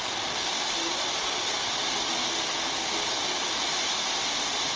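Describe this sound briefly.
Two ground fountain fireworks spraying sparks at once, giving a loud, steady hiss.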